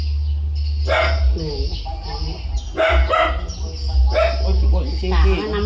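A puppy barking and yelping in short bursts, about four times, over a steady low hum.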